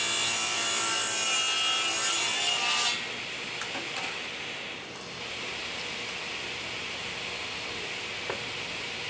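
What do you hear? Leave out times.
Table saw ripping a long board along its fence.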